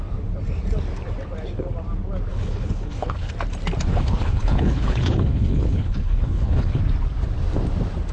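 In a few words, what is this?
wind and water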